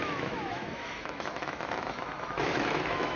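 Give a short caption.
Fireworks exploding and crackling.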